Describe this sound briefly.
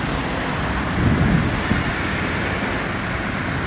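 Distant BK 117 rescue helicopter approaching, a faint steady engine drone mixed with road traffic.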